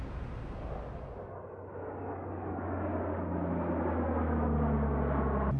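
Four-engine turboprop aircraft, NASA's P-3, with its engines running. A steady drone comes in about one and a half seconds in and slowly rises in pitch and loudness.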